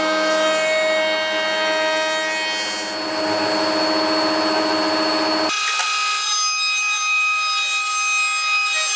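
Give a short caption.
Table-mounted router spinning at speed with a steady high whine as its bit cuts the edge of an MDF piece fed by hand.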